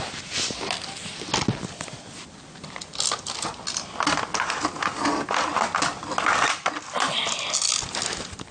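Handling noise from checking a non-electric airsoft rifle for BBs: irregular plastic clicks and rattles, with a sharp loud click a little under two seconds in. The phone's microphone is rubbing and crinkling against clothing.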